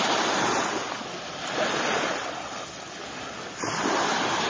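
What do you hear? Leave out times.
Rushing noise of small waves washing in at the water's edge, mixed with wind.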